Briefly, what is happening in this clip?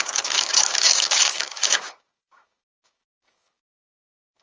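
Packaging pouch of a new inkjet ink cartridge crinkling and tearing as it is opened by hand.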